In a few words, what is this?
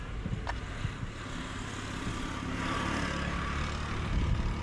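vehicle engine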